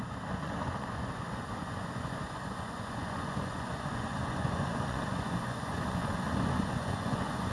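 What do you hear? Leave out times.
Small forge gas burner running with a steady low roar.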